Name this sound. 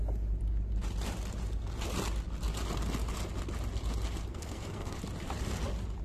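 kitten paws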